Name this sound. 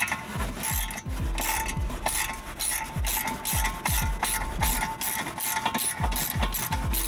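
ratchet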